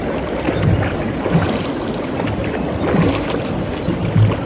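River current washing past a rowed drift boat: a steady rush of moving water, with a few soft low bumps now and then.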